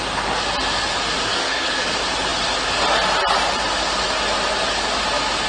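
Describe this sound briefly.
Steam locomotive standing at the platform, giving off a steady hiss of steam.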